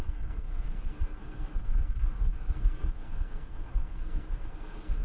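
Fishing boat's engine running under way, heard from the helm, with a loud low rumble that surges irregularly, like wind buffeting the microphone, over a steady engine hum.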